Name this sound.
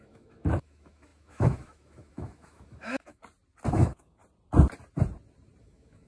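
human breathing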